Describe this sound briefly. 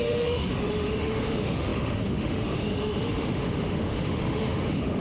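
Yamaha YZF-R6 inline-four running at high revs under heavy wind noise at speed.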